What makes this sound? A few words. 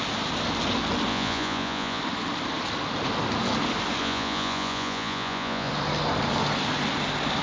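traffic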